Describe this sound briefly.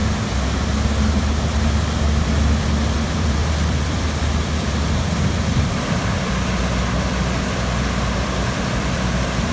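Steady rushing of a small waterfall and the stream below it, an even continuous wash of water noise, with a low steady hum underneath.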